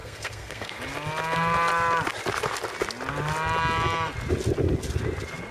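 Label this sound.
cattle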